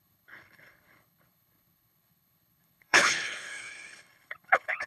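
A woman laughing behind her hand: faint wheezing breaths, then a sudden loud burst of laughter about three seconds in that fades away, followed by a run of short, quick laughs.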